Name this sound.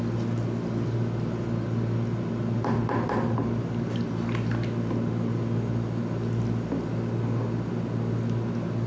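boiling pot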